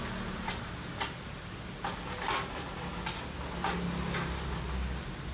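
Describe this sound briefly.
Irregular sharp clicks and taps of a screwdriver, screws and hands working in a steel desktop PC case while the motherboard is freed, about eight in all.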